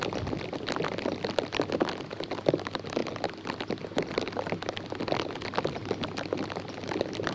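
Dense, irregular pattering of water drops on a surface close to the microphone, many ticks a second, over a steady low electrical hum.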